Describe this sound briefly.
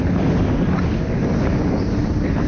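A 2019 Yamaha GP1800R personal watercraft's supercharged four-cylinder engine running under way at cruising speed.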